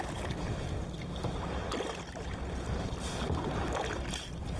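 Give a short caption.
Wind buffeting the microphone in a steady low rumble, with water splashing and lapping against a kayak's hull at irregular moments as it moves over rippled sea.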